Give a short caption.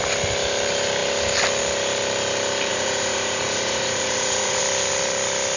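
Battery-powered Robot-brand knapsack sprayer running.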